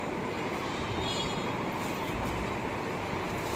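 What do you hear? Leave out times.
Steady low hum of distant city traffic, with no distinct events.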